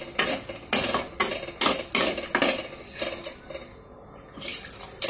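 Wooden spatula stirring squid pieces in an earthenware clay pot, knocking and scraping against the pot's sides in sharp knocks about twice a second, with a short lull before a few more near the end.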